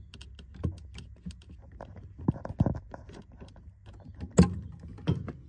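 Irregular clicks, taps and small metallic clinks of hands and a tool working among the wires and fittings behind a caravan fridge. The sharpest knock comes about two-thirds of the way through.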